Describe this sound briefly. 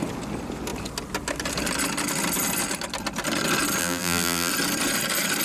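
Honda HRX217 push mower with a Checkmate segmented striping roller being rolled and turned on asphalt.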